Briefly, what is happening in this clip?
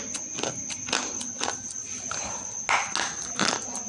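Pieces of half-roasted grey clay snapped and crumbled between the fingers.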